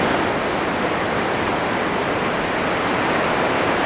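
Surf washing onto a beach: a steady, even rush of waves with no breaks.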